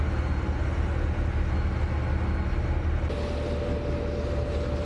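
Steady low rumble of a warship's machinery under way, with a faint steady hum over it. A little over three seconds in, the hum jumps abruptly to a higher pitch and more hiss comes in.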